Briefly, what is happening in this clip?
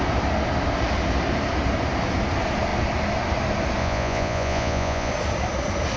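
Tokyo Metro Yurakucho Line subway car running through the tunnel, heard from inside the car: a steady rumble and roar of wheels on rail.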